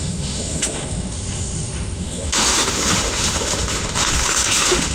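Water hyacinth being broken and pulled by hand: a single sharp snap a little before a second in, then from about two and a half seconds a dense run of crackling, snapping and rustling of the stems and leaves.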